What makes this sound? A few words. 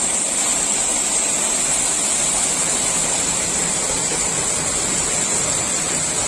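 waterfall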